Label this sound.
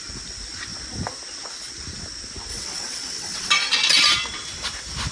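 grass bundle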